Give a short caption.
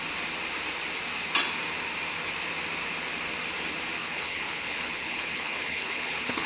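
Steady machinery noise of a copper-melting furnace shop.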